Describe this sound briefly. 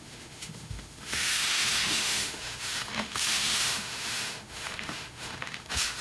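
Hands crumbling and raking dried pressed cornstarch, calcium carbonate and chalk: soft, irregular crunching and powdery rustling, with small sharp cracks now and then.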